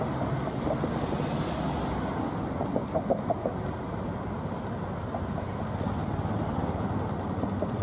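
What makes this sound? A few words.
ambulance siren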